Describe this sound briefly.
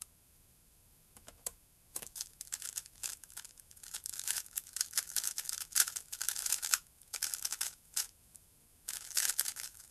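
3x3 speedcube being turned very fast.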